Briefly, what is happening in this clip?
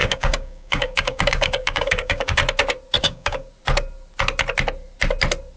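Computer keyboard typing: rapid runs of key clicks broken by short pauses.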